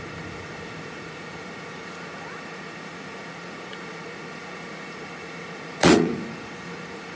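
One sharp, loud knock about five and a half seconds in, dying away within half a second: a blow to the Macintosh PowerBook 165c to free its hard drive, which is stuck by stiction.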